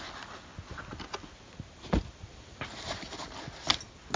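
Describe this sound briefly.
Rustling and rubbing of items being handled and unpacked from a box, with a few light knocks.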